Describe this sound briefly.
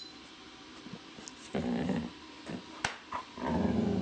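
Afghan Hound puppy giving low barks and growls in several bouts.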